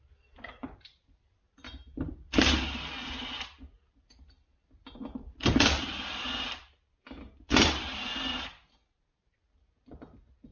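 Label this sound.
air blow gun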